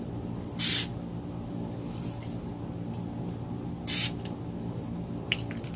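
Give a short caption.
Short hissing spurts from an aerosol lubricant can with a straw nozzle, sprayed onto a baitcasting reel's brass side plate to cure reel noise.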